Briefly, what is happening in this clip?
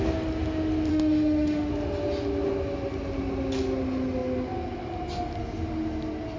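Hankyu Kyoto Line electric train braking into a station, heard from inside the car: its traction motors whine in several tones that fall slowly in pitch as it slows, over a steady rumble of wheels on rail, with a few sharp clicks.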